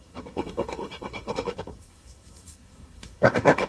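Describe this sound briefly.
Rapid scratching strokes scraping the scratch-off coating on a Jewel Bingo scratchcard.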